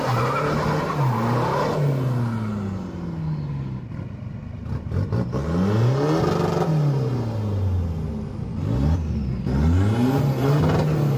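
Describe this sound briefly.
Modified diesel pickup truck engines revving hard.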